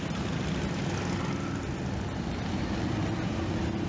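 Harley-Davidson motorcycles' V-twin engines running steadily as a procession of bikes rides slowly past. About halfway through, one engine's note stands out as a steady hum.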